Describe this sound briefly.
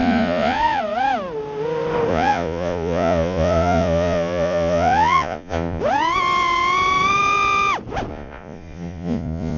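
Four EMAX RS2205 2300KV brushless motors with three-blade 5-inch props on an FPV racing quadcopter whining, the pitch wavering and sliding up and down with the throttle.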